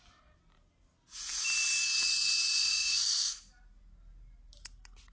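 A person blowing steadily into the mouthpiece of an ALP-1 breathalyzer for about two seconds: a loud breathy hiss with a steady high beep from the device running through most of the breath. A few clicks and a short beep follow near the end.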